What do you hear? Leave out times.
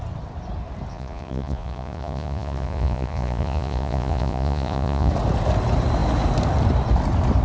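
Wind rumbling on the microphone over steady outdoor street and traffic noise, with faint voices in the background.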